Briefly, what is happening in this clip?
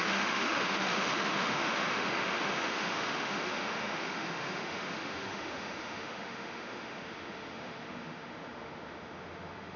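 A locomotive-hauled passenger train passing through a station: a steady rushing and rumbling of wheels on rails.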